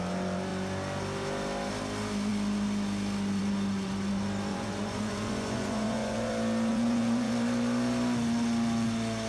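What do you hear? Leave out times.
Race car engine heard from inside the cabin, running hard at speed, its pitch dropping and climbing several times as the driver lifts off and gets back on the throttle.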